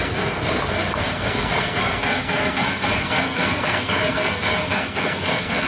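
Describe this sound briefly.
Small replica Shay geared steam locomotive approaching.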